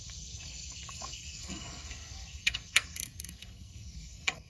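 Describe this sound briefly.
Ratchet wrench and socket clicking in short runs, with metal tool knocks, as bolts on the tractor's transmission housing are worked.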